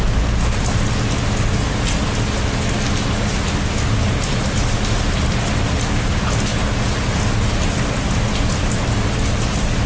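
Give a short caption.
Steady rain falling on wet pavement, with individual drops ticking close by and a low steady hum underneath.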